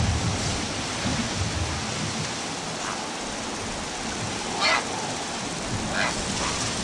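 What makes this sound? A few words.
marsh ambience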